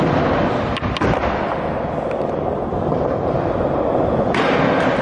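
Skateboard wheels rolling on concrete with sharp clacks of boards hitting the floor, three close together about a second in and one more near the end, echoing in a large skatepark hall.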